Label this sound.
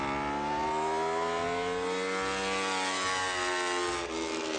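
motorcycle engine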